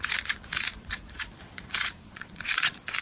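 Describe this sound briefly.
MGC Square-1 magnetic puzzle being turned by hand: quick irregular runs of light plastic clicks and clacks as the layers and slice are turned, with short pauses between runs.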